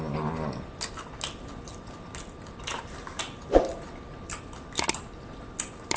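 Close-miked chewing of a crunchy hard-shell taco, opening with a hummed "mmm" of about a second, then scattered crisp crunches and a single dull thump near the middle.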